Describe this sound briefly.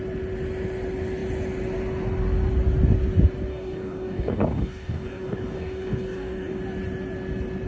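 Volvo FE turntable ladder's diesel engine running steadily with a constant hum while the ladder is in use, driving its hydraulics.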